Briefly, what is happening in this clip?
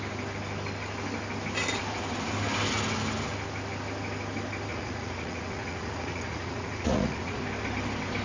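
Steady background hum with light handling noise.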